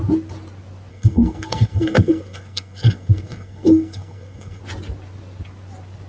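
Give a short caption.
Tarot cards being handled on a cloth-covered table: irregular soft taps, clicks and rubs as the deck is shuffled and cards are set down.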